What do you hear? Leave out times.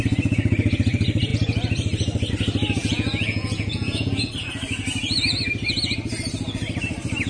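A small engine running steadily close by.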